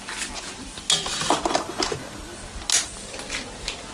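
Kitchen utensils clinking and knocking against a mixing bowl, with two sharp knocks about a second and three seconds in and lighter clatter between them.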